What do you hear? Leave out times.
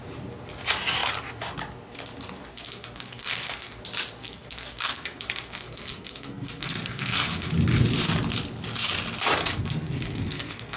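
Foil wrapper of a 2007 Topps Triple Threads card pack crinkling and tearing as it is opened by hand, with sharp crackles throughout.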